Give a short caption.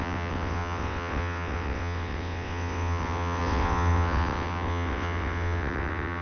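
Road traffic on a nearby street.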